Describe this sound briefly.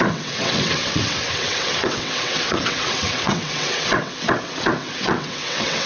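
Chef's knife chopping peeled potatoes into cubes on a wooden cutting board: about a dozen sharp knocks of the blade against the board at an uneven pace, over a steady hiss.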